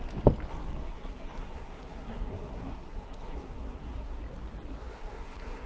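Steady rush of running water at outdoor concrete fish ponds over a low rumble, with one soft thump about half a second in.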